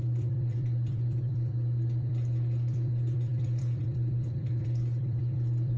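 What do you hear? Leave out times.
Reef aquarium's pumps and filtration running: a steady low hum with a fainter, higher hum above it.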